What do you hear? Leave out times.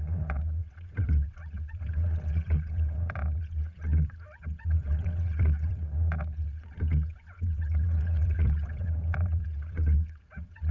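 A cedar-framed, cloth-skinned rowing wherry rowed with sculls on a sliding-seat rig: water washing along the hull under a steady low rumble, with frequent knocks and clicks from the oars and rigging. The sound swells and eases with each stroke.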